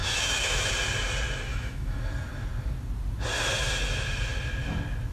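A man breathing out forcefully while pulling a light resistance band apart: two long exhales, each lasting about one and a half to two seconds, spaced about three seconds apart.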